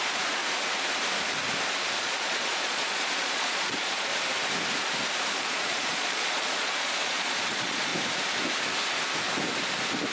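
Steady rush of fast-flowing water running over rocks in a hydro canal, with wind buffeting the microphone in gusts near the end.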